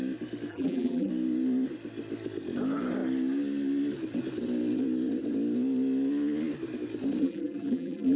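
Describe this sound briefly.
KTM XC-W dirt bike engine running under load on a trail, its pitch rising and falling as the throttle is worked on and off.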